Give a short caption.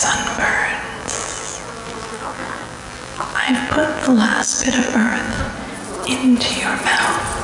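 A woman whispering unintelligibly into a close microphone in short, breathy phrases with pauses between them, as a vocal soloist's part in a contemporary piece with tape.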